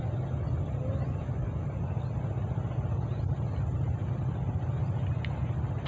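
A steady low rumble, with faint short high chirps above it and two sharp clicks near the end.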